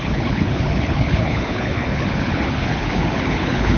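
Steady low rumble of city traffic, with no single event standing out.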